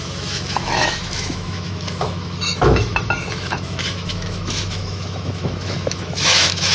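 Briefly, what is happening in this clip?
Metal hand tools clinking and knocking against the car's underside as a wrench works a fitting.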